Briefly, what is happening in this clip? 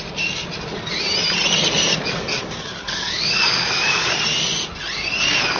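Tamiya Clodbuster RC monster truck's electric motors and gear drive whining, the pitch rising and falling again and again as it speeds up and slows down, over the hiss of its tyres on wet asphalt.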